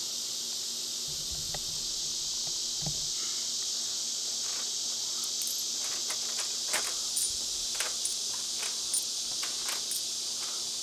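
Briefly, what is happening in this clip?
A steady chorus of insects, an even high chirring, with scattered light clicks and taps from small items being handled on a table.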